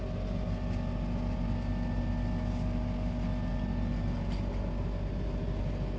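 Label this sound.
machine hum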